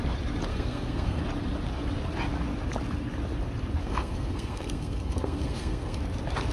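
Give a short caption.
Footsteps of a person walking three small dogs on leashes over pavement, with a few sharp clicks standing out, over a steady low rumble.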